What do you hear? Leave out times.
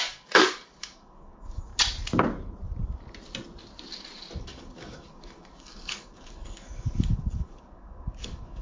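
Workshop tool and handling noise.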